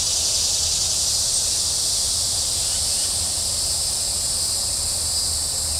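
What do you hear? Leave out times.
Steady high-pitched buzzing chorus of insects in the woods, with a low hum beneath.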